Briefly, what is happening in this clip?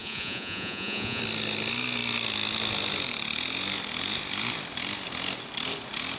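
MÁV class M41 (418) diesel locomotive hauling passenger coaches, approaching and drawing level.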